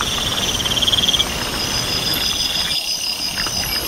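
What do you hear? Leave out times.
Night insects chirping in regular repeated trills, with a few short low grunts from wild boar feeding.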